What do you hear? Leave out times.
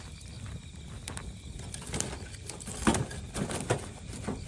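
Insects trilling steadily in the background, with scattered sharp clicks and knocks.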